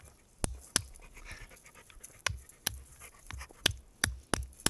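Repeated sharp knocks, about nine irregular strikes, as a very hard-shelled walnut is struck to crack it open.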